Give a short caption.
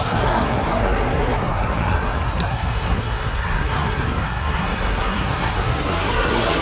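Road traffic passing beside a moving bicycle, with steady wind rumble on the bike-mounted camera's microphone.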